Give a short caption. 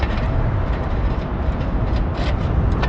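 Wind rumbling on a helmet camera's microphone high on a church spire, with scattered light clicks and clinks of metal climbing gear (karabiners, pulleys and ladder fittings) as a steeplejack climbs.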